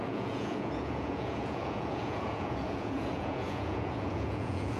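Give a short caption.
An MTR M-Train running, heard from inside the passenger car: a steady rumble of wheels on rail and running gear.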